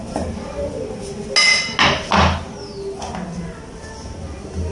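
Three sharp knocks in quick succession a little under two seconds in, the first the loudest and ringing briefly: a plastic rolling pin knocking down onto a stone countertop while dough is being rolled out. Faint rubbing and handling noise lies around them.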